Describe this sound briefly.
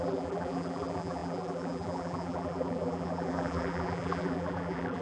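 Quadcopter's motors and propellers humming steadily in flight.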